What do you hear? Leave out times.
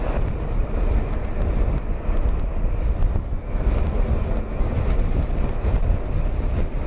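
Steady motorcycle riding noise from a bike-mounted camera: engine and road rumble with wind on the microphone, in traffic among trucks.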